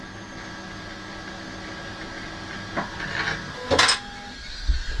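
Bambu Lab X1 Carbon printer and its AMS unit unloading filament after a print, with the excess being wound back onto the spool. A steady mechanical hum is broken about three seconds in by a few clicks and then a sharp clack about four seconds in. Low thuds follow near the end.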